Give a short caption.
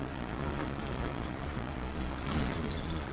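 The Cummins 6BT straight-six turbo diesel of a 1999 Dennis Dart SPD bus pulling hard under full-throttle kickdown, heard from inside the saloon over road noise.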